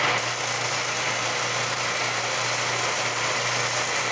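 Ridgid oscillating spindle sander running at a steady pitch, its sanding drum grinding the edge of a hardwood cumaru block down to the line: an even hiss over a constant low hum.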